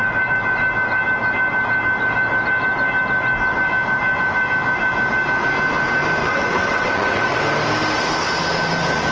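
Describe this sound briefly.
Railroad crossing warning bell ringing steadily in fast, even strokes.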